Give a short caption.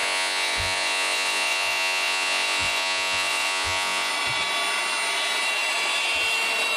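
DeWalt 18V cordless heat gun running steadily, its fan blowing with a steady whine while it shrinks heat-shrink tubing onto a red battery cable lug.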